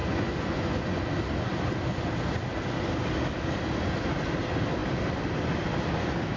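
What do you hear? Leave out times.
Freight train cars rolling past: a steady rumble and rattle of steel wheels on rail, with a faint steady ringing tone underneath.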